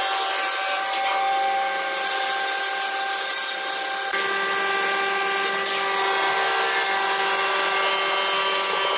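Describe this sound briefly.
A machine runs steadily with a whine.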